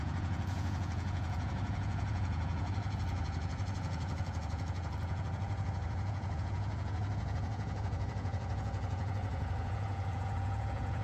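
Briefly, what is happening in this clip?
Two EMD SD38-2 diesel-electric locomotives, each with a non-turbocharged 16-cylinder EMD 645 two-stroke engine, working hard as they notch up the throttle to pull a train up a grade.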